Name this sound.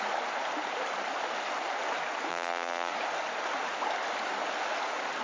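waterfall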